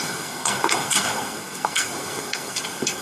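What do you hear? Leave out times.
Irregular light clicks and knocks of a metal spoon and eggs against a stainless steel pot as eggs are put into the dye and stirred.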